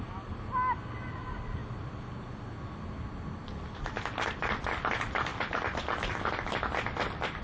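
Scattered hand clapping from a small number of spectators. It starts about three and a half seconds in and lasts about four and a half seconds.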